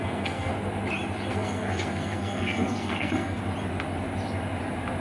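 Steady low mechanical hum, with a run of short high chirps through the middle.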